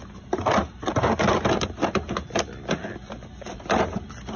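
Plastic drill-bit case being handled, snapped shut and set back into a toolbox drawer among other cases: a run of irregular clicks, clacks and knocks.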